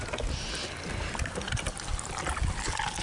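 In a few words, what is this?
meat grinder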